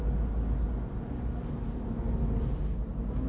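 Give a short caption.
Volvo B7TL double-decker bus with a D7C diesel engine under way: a low engine rumble with a steady whine over it, the 'hoover' sound.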